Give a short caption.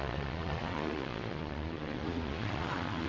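Jet airliner engines running loud and steady, a continuous roar.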